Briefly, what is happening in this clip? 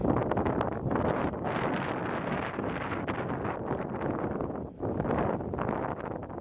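Wind blowing hard across the microphone, rising and falling in gusts.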